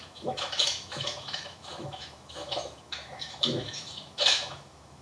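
A person chugging a 500 ml bottle of water: a string of irregular gulps and swallows with breathy noise between them, heard over a video call.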